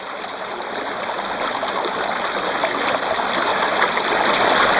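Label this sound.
stream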